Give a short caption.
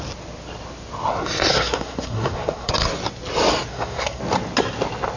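Close-up chewing of a mouthful of bibimbap, with soft crunches from the crisp vegetables and a few sharp clicks.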